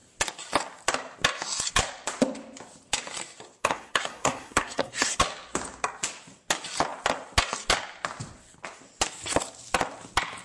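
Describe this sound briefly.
Hockey pucks being shot off a concrete floor with a TPS R8 stick.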